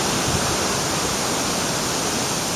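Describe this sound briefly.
Steady wind noise, an even hiss with no rhythm.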